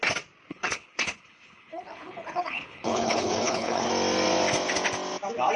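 Pneumatic upholstery staple gun firing staples through fabric into a wooden sofa frame: four sharp shots in the first second and a half. A steady droning sound follows for about two seconds in the middle.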